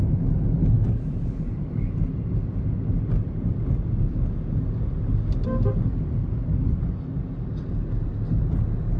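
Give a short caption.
A car driving at speed, heard from inside the car: a steady low rumble of road and wind noise.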